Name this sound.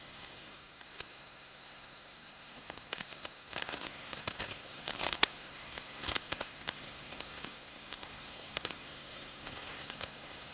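hiss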